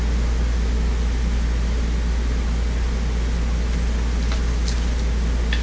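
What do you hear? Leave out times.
Steady low mechanical hum.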